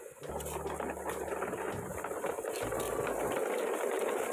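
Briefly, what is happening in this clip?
A train of plastic toy dump trucks rolling and rattling over dry leaves and twigs.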